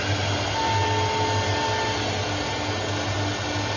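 CNC router spindle cutting grooves in a wooden board while the dust extraction draws chips through its hose: a steady whirring with a low hum and a faint high whine.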